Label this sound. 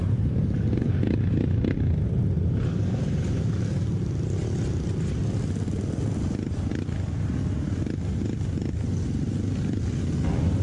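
motorcycle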